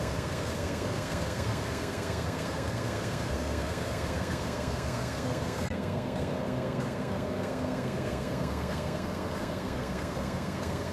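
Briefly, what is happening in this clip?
Rice-polishing plant running: the polisher and the blower of its bran-collecting system, with rice bran being blown through the flexible duct to the bran tank, a loud steady mechanical din.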